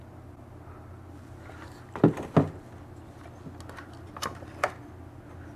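Handling noise from the plastic housing and parts of a Stihl BR800 backpack blower. There are two sharp knocks a little after two seconds in and a few lighter clicks later, over a low steady hum.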